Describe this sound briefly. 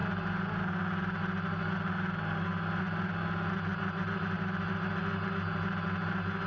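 A multirotor drone's electric motors and propellers running steadily at a constant pitch, heard close up through the camera it carries.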